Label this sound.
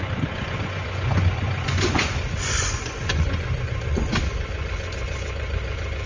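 vehicle engine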